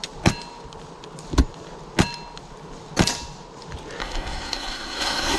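Four sharp single shots from an HPA airsoft rifle, unevenly spaced over about three seconds. A rustling of dry leaf litter follows near the end.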